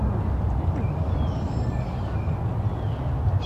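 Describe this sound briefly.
Birds chirping repeatedly.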